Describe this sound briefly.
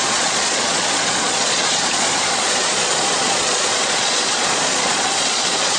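Kubota ER470 four-row combine harvester running steadily, an even hissing machine noise with a faint steady hum underneath.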